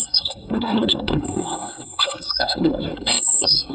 Lithuania. lake Rubikiai, a scull
recorded with contact microphones. Unnerving sound move nets of the paddle on the scull.
31 July 2011, ~16:00